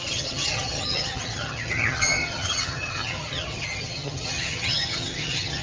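Many caged parrots squawking at once: short, overlapping calls and quick gliding whistles with no pause, over a steady low rumble.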